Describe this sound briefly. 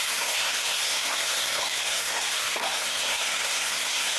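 A thick ginger-garlic and chili sauce sizzling steadily in a nonstick frying pan, while a wooden spatula stirs and scrapes it around the pan in short strokes.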